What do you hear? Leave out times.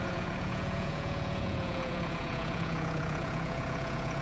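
Diesel engine of an old JCB Model 4 backhoe loader running steadily while the backhoe digs, its note wavering slightly.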